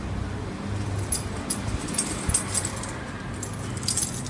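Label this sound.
jingling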